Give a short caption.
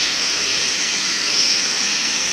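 A steady, high-pitched chorus of insects over an even background hiss.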